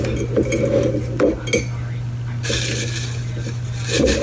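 A hand rummaging in a glass jar of folded paper slips: a few sharp clinks and knocks of fingers and slips against the glass, with paper rustling for a second or two before the last knock.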